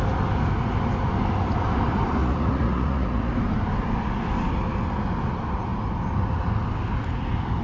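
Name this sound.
background noise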